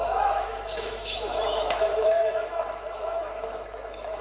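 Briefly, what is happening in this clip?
Game sound from a basketball hall: a ball bouncing on the hardwood court, shoes squeaking and voices echoing in the hall.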